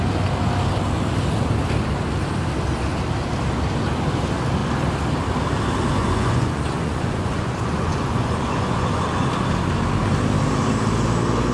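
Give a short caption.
Matador ME210LC-1 crawler excavator's diesel engine running steadily under load as it digs, with road traffic in the background.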